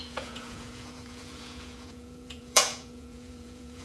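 An RCD socket tripping during a timed RCD test: one sharp snap of the contacts opening about three seconds in, with a light click from the tester's test button at the start and a faint steady hum throughout.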